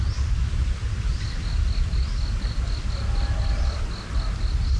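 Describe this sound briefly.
Outdoor ambience.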